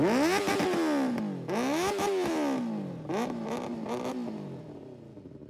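2017 Benelli 600i inline-four engine with a replica M4 twin-tip exhaust, revved from idle. Two long throttle blips climb sharply and fall back, then two shorter quick blips follow, and the engine drops back to idle near the end.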